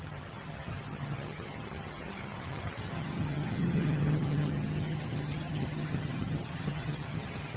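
Heavy rain pouring steadily during a thunderstorm, with a low rumble of thunder swelling about three and a half seconds in.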